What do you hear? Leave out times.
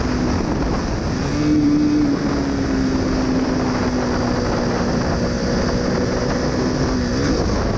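Single-cylinder KTM RC sport bike engine pulling under way.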